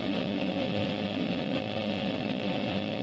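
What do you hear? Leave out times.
Światowit M4 impeller washing machine running a wash: its SED-110-4 motor hums steadily with constant low tones while the impeller churns the soapy water and laundry in the tub.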